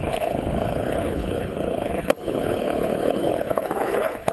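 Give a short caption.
Skateboard wheels rolling on smooth concrete, a steady rumble, broken by a few sharp clacks of the board.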